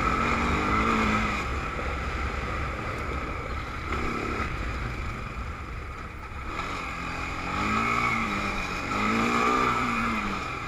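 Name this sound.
ATV engine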